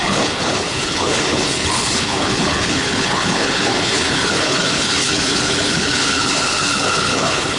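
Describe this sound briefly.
Regio Express train hauled by an FS Class E.464 electric locomotive rolling past along the platform: continuous wheel clatter and rumble on the rails.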